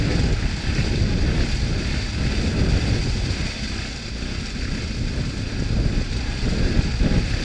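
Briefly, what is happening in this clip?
Four-wheeler (ATV) engine running under way, mixed with tyre noise on gravel and wind noise, its loudness rising and falling a little with the throttle.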